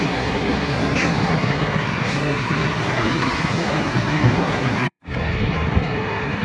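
Steady city traffic noise. The sound drops out completely for a moment about four and a half seconds in.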